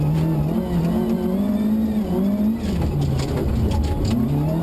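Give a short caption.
Rally car engine heard from inside the cockpit, driven hard: the revs climb and drop over and over through gear changes and lifts. A few sharp knocks come through the body along the way.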